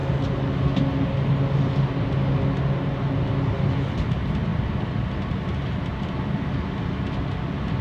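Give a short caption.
Chiba Urban Monorail suspended car running, heard from inside the car: a steady rumble.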